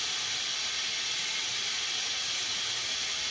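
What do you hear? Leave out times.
Carbide end mill cutting 2017 aluminium on a CNC mill: steady spindle and cutting noise with a strong hiss.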